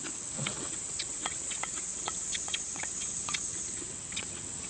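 Steady high-pitched drone of a summer insect chorus, with scattered light clinks of spoons and chopsticks against stainless-steel bowls as people eat.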